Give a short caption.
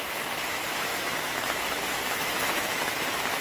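Heavy rain pouring steadily onto a wet paved road, an even, unbroken hiss.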